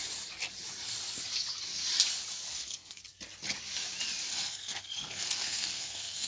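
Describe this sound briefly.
A plastering tool scraping and rubbing over fresh cement render on a wall in continuous, swelling strokes.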